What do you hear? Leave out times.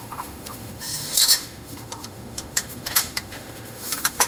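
Metal clinks and rattles as a spare-tire hoist cable and its retainer are worked down through the centre hole of a steel spare wheel.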